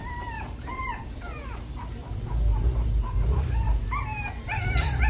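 Several three-week-old American bully puppies whining and yipping: short, high cries that slide down in pitch, overlapping and coming thicker near the end.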